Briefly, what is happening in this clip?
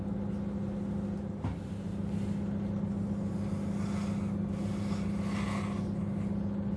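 Diesel engine of a DB class 646 (Stadler GTW) railcar running steadily at idle.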